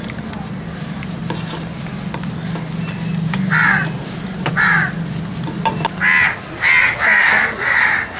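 Crow cawing: single caws about four and five seconds in, then a quicker run of about five caws near the end.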